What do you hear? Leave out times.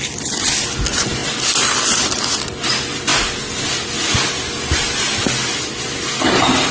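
A thin protective wrapping sheet rustling as it is pulled off a plastic handheld thermometer display unit, with light clicks of the plastic case being handled.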